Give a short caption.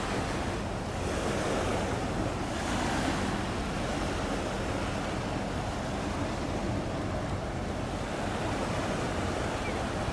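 Water washing against the shore under wind noise on the microphone.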